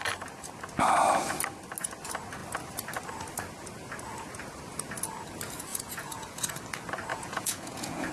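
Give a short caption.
Scattered light clicks and taps of brass clock-movement plates, wheels and a slim steel pivot-locator tool as a pivot is worked into its hole, with a few short breaths or grunts of effort.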